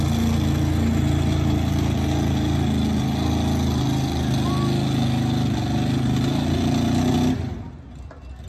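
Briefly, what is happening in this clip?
Pickup truck engine running hard at high revs under heavy load while dragging a weight-transfer pulling sled.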